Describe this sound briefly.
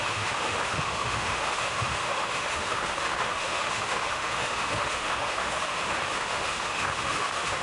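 Passenger train running along the track, heard from an open coach door: a steady rush of wind mixed with wheel-on-rail noise.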